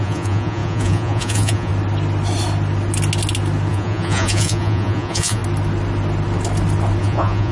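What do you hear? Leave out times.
Steady low mechanical hum, like a fan or pump.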